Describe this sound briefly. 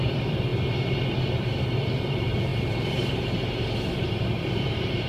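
NASA ER-2's single turbofan jet engine running at idle: a steady rumble with a constant high whine, heard from inside a car's cabin.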